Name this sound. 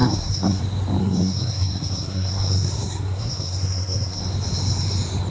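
cricket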